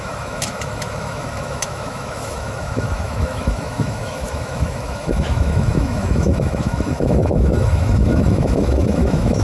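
A stopped vehicle's engine idling with a steady low hum; from about halfway through, uneven low rumbling grows louder over it.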